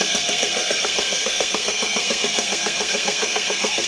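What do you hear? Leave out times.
Charcoal briquette extruder driven by its 5 hp electric motor, running steadily as it presses out briquettes: a constant mechanical hum with several steady high tones.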